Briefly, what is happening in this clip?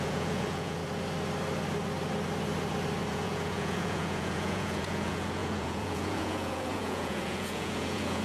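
Cummins N14-G2 inline-six diesel engine of a 350 kW standby generator set running steadily at its governed 1800 rpm.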